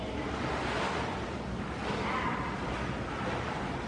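Steady rushing and churning of water in an indoor swimming pool, with faint voices in it.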